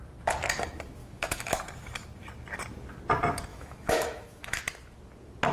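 Small walnut box with a brass latch and a whittling knife being handled on a wooden workbench: a scattered series of sharp clicks and light knocks, the loudest about four seconds in.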